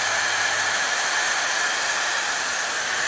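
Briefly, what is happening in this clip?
Air assist for a diode laser engraver: a loud, steady hiss of compressed air blowing through the nozzle at the laser head while the laser cuts.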